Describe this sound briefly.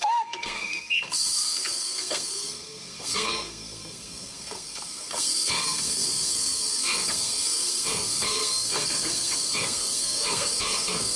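Steam hissing from a 1925 La Meuse steam locomotive, heard from its cab.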